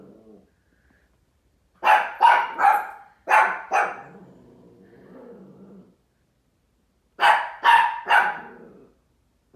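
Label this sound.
dog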